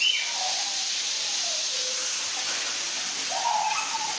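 Steady hiss of hot-spring steam filling a natural sulphur-water steam bath, with faint voices briefly audible.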